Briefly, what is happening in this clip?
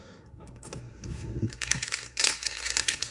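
A Square-1 puzzle being turned at speed.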